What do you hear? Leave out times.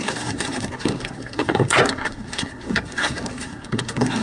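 A cast net holding live mullet is lowered and emptied onto the deck of a small boat, making irregular knocks and slaps.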